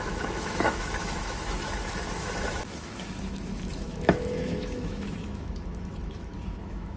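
Saucy vegetable stir-fry sizzling and simmering in a nonstick pan while a spatula stirs it; after about three seconds the sizzle drops away as the pan comes off the heat and the food is poured onto a plate. One sharp knock, the loudest sound, comes about four seconds in.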